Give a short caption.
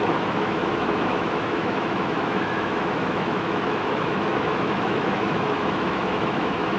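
Steady mechanical hum and hiss of room background noise, even and unbroken throughout.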